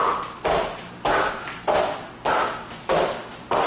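Sneakered feet landing on a hardwood floor in repeated two-footed hops, a thud about every two-thirds of a second, seven landings in all.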